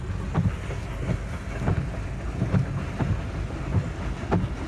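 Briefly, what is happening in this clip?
Coal train's hopper cars rolling past: a steady low rumble with many sharp clicks and knocks. Heard from inside a car's cabin.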